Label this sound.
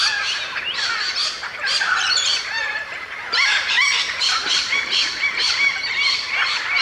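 birds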